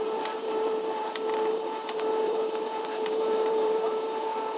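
Cabin noise of an Airbus A320-family jet airliner on its landing approach: engines and airflow make a steady rushing drone with a clear, even hum, and a few faint light ticks.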